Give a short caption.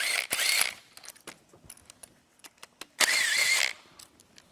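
Cordless power ratchet running bolts out of an engine.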